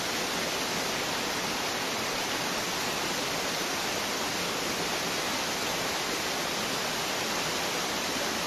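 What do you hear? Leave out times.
Waterfall: a steady rush of water pouring down over rocks.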